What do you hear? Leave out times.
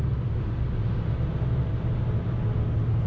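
Fiat Panda at motorway speed heard from inside the cabin: a steady low drone of engine, tyres and wind.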